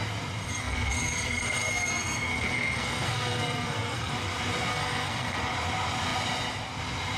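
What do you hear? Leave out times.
Container freight wagons rolling past on a tight curve with a steady rumble and clatter of wheels on rail.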